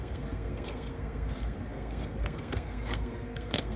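Light rustling and a few soft clicks of a photocard being handled in its clear plastic sleeve and toploader, over a steady low background hum.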